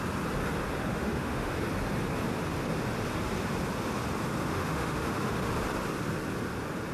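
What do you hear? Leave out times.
Ocean surf on a reef heard from a distance.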